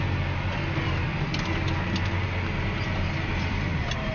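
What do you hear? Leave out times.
CLAAS Axion 930 tractor's six-cylinder diesel engine running hard and steady under heavy load, heard from inside the cab, as it pulls a loaded silage trailer up a steep slope. There are a few light clicks and rattles over the engine note.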